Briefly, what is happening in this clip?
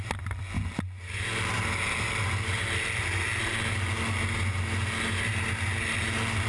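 Gyroplane engine and pusher propeller running steadily, heard from a camera on the tail.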